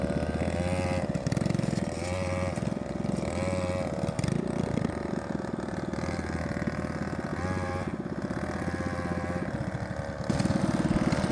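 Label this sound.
mini bike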